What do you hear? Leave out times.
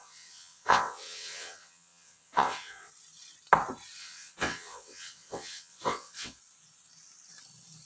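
Wooden spatula scraping and knocking against a granite-coated nonstick pan as thick bread halwa is stirred and pressed with ghee.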